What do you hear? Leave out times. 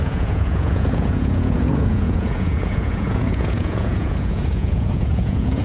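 Many vintage Harley-Davidson V-twin motorcycles idling together in a dense, steady rumble, with a couple of brief revs that rise and fall.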